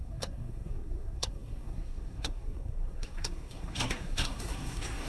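A clock ticking about once a second over a faint steady hum; after about three seconds the ticks give way to a few irregular light clicks.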